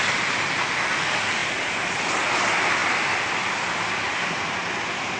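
Car tyres hissing on a wet road as a car passes close by, loudest right at the start and then fading, with a smaller swell of tyre noise about two to three seconds in, over steady rain.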